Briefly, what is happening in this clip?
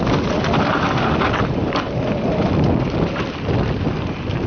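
Mountain bike descending a dirt trail at speed: tyres rumble over the ground and wind buffets the action camera's microphone, with scattered clicks and knocks.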